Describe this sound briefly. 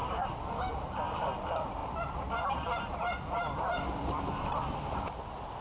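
A flock of Canada geese honking.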